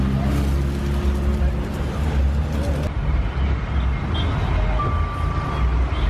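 Steady low rumble of passing road traffic, with faint voices in the background.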